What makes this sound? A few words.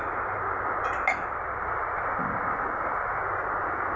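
ladle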